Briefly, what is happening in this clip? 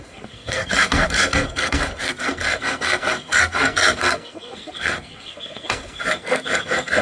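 Bamboo being worked by hand with a blade: stretches of quick, repeated strokes across the bamboo, with sharp clicks and knocks of bamboo pieces.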